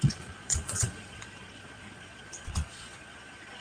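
A few faint, scattered clicks of computer keys being pressed: about four short taps over the few seconds.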